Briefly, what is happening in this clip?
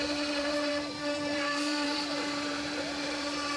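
CNC router spindle running with a steady, high-pitched whine while its bit mills a circular pocket into a pine board.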